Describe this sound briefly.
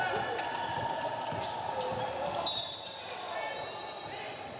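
Basketball game in an echoing gym: the ball bouncing on the hardwood court, sneakers squeaking, and players and onlookers calling out.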